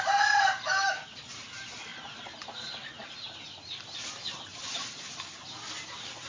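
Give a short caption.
Chickens.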